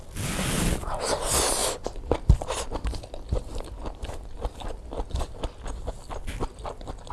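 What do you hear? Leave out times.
Close-miked chewing and crunching of a meal of cauliflower fry, rice and boiled egg eaten by hand, with wet mouth clicks and smacks throughout.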